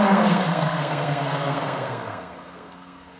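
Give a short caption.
Propulsion motor of a small vertical-landing flying vehicle spooling down after touchdown.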